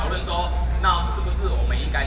Ketagalan Boulevard, Taipei, Taiwan - Protest
Protest, Sony PCM D50 + Soundman OKM II